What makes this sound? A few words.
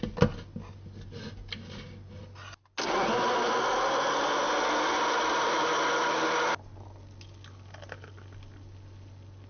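blender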